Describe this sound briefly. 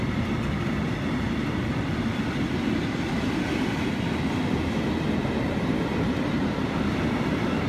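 Freight train of covered sliding-wall box wagons rolling past close by: a steady rumble of wheels on the rails, with a faint high whine held over it.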